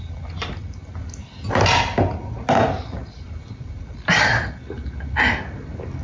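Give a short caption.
About six short, soft thunks and knocks.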